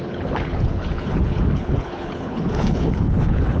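Wind buffeting the microphone in gusts over choppy lake water, growing louder past the halfway point.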